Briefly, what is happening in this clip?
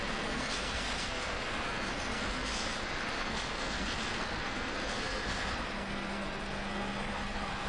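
Train on the station tracks.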